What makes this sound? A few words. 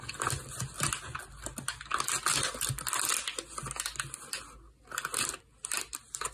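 plastic wrapper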